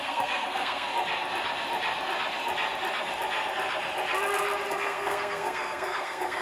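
H0-scale model BR 44 steam locomotives and a long freight train running past: a steady rolling and running noise with many small clicks from wheels on track. About halfway through, a brief steady tone sounds for about a second.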